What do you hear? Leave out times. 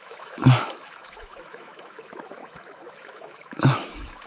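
A creek's water running steadily.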